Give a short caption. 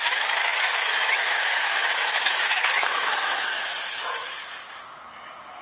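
Cordless drill running.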